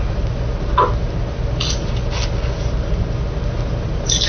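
Open video-conference line: a steady low hum, with a short click and a few brief high-pitched chirps.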